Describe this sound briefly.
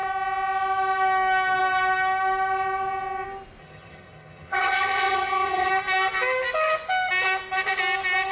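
Wind instruments playing a slow tune in long held notes, sometimes two at once.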